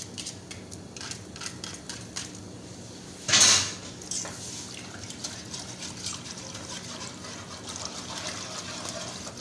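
Wire whisk beating a milk-and-flour white sauce in a nonstick saucepan: light clinks and scraping against the pan, with one brief louder burst a little under three and a half seconds in, then quicker, steady whisking to the end.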